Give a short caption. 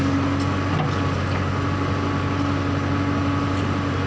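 Diesel engine of a JCB backhoe loader running steadily under load.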